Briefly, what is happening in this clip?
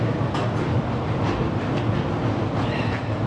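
Groen Vortex 100 electric countertop steamer running: a steady low hum and rush with no let-up. A few light metallic clicks and clanks come through it as its loose stainless side panel is handled.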